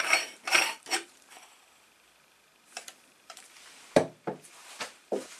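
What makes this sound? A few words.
moka pot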